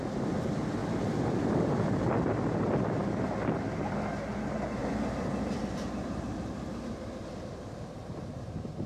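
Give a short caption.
GM G-22 diesel locomotive running light, with no cars.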